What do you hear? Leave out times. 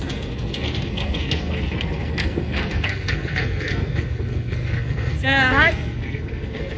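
A person's short, wavering, pitched vocal call.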